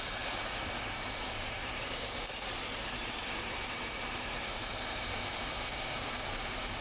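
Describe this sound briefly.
Hot-air rework gun blowing a steady hiss of hot air onto a circuit board.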